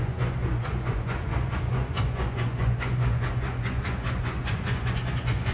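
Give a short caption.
Model steam locomotive running sound: a rapid, regular chuffing over a steady low hum, from an HO-scale Rivarossi 141 R heading a freight train.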